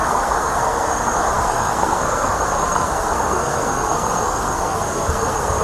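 Steady outdoor background noise with a thin, high, steady tone running through it; no distinct event stands out.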